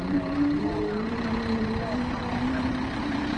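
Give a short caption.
Several autograss racing cars' engines running hard on a dirt track. Their pitch rises and falls constantly as the drivers rev, lift and accelerate around the course.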